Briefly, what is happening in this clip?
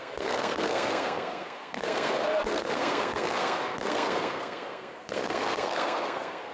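Professional fireworks display firing.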